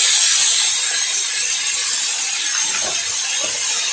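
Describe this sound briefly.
Tuna steaks sizzling on a hot electric grill pan, a steady high hiss.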